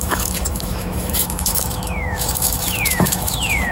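A bird singing a run of clear whistled notes, each sliding down in pitch, three in a row about three-quarters of a second apart from about halfway through, over a faint low outdoor rumble. A single knock sounds a little after three seconds in.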